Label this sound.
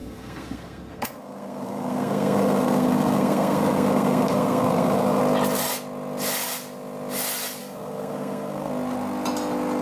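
espresso machine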